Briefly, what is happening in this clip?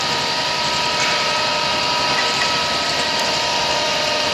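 Woodworking power machine running steadily while cutting wood, a motor hum under a continuous rasping noise.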